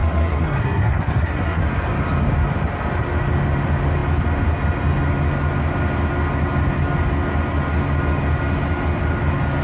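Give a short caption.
Canadian National diesel locomotive running steadily.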